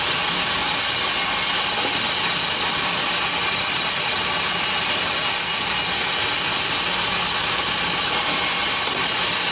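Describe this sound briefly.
Metal lathe running steadily while a turning tool cuts a dish into an aluminium piston crown: an even machine whine with several fixed tones. A couple of brief sharp clicks break in.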